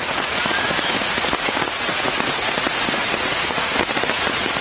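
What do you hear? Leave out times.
Steady rain falling on forest leaves, an even, dense patter of drops.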